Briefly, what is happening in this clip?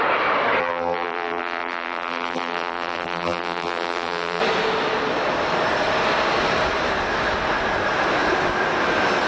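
Boeing 787-8 jet engines (Rolls-Royce Trent 1000) as an airliner passes low overhead on landing approach.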